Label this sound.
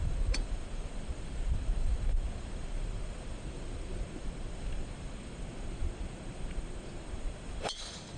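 golf swing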